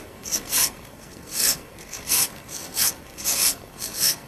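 Tricopter tail servo buzzing in about ten short bursts, roughly two a second, as the flight controller's gyro swings the tail motor against each hand tilt of the frame.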